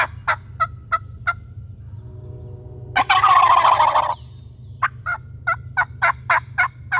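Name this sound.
wild turkey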